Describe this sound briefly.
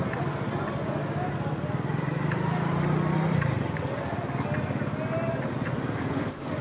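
Busy street traffic.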